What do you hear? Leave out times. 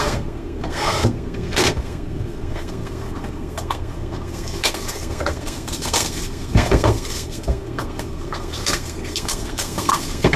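Cardboard trading-card boxes and cards being handled on a table: packaging rustling and rubbing, with scattered sharp knocks and taps as boxes are opened and set down.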